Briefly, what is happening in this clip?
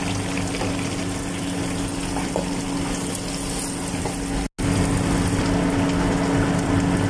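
Frog pieces sizzling in hot oil in a wok as they stir-fry with chili, onion and spring onion.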